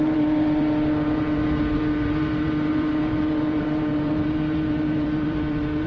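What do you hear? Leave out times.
Vittorazi Moster two-stroke paramotor engine throttling up to full power.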